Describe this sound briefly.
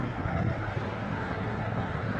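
Auto-rickshaw and car engines running steadily as the vehicles wade through a flooded road, over a continuous wash of water churned by the wheels.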